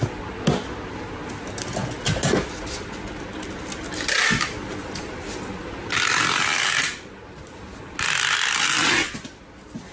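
Packing tape being pulled off a handheld tape dispenser gun onto a cardboard carton: a short pull, then two loud pulls of about a second each. Before them come a few knocks of cardboard flaps being handled.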